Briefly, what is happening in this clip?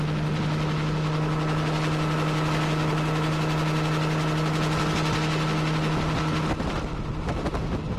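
Bell 47 helicopter in flight, heard from inside the cockpit: its piston engine and rotor make a loud, steady drone.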